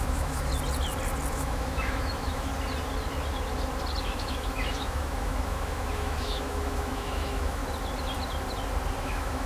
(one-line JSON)
{"title": "In den Reben, Kallstadt, Deutschland - In Kallstadt summen die Bienen", "date": "2022-06-10 15:00:00", "description": "Natur, Weinreben, Bienen summen, Vögel singen, Fahrgeräusche von Straße, Land", "latitude": "49.50", "longitude": "8.18", "altitude": "152", "timezone": "Europe/Berlin"}